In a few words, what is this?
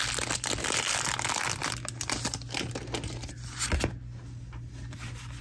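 booster pack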